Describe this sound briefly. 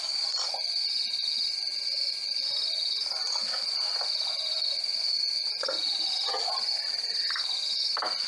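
Night insect chorus of crickets, a steady high pulsing chirr, with scattered knocks and scuffs from two elephants sparring head to head.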